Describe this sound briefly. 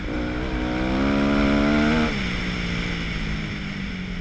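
2006 Kawasaki KX250F single-cylinder four-stroke dirt bike engine under way, its revs rising and falling again and again as the rider opens and closes the throttle through the gears. Low wind rumble on the microphone runs underneath.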